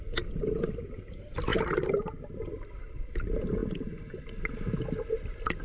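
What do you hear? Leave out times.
Water heard from a camera held underwater by a swimmer doing combat sidestroke: bubbling from his exhaled breath and rushing, sloshing water in uneven surges with each stroke.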